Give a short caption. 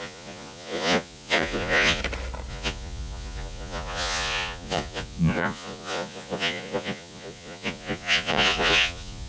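Handling noise from a bare circuit board being set into and lifted from a cardboard box: scattered light taps, clicks and scrapes.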